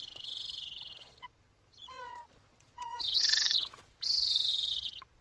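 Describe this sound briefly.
Trapped golden eagle calling: several high, harsh screeching calls.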